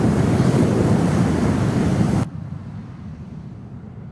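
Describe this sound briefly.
Jet engines of a KC-10 Extender tanker: a steady whine with thin high tones over engine noise as it taxis.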